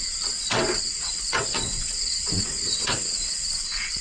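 Four sharp clicks from the ignition knob of a portable butane gas stove being turned, the first the loudest, over a steady chorus of crickets.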